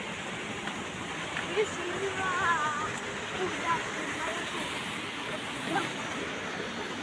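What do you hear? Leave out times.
Water rushing along a small rocky stream in a channel beside the path, a steady hiss.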